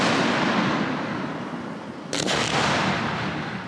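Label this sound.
fireworks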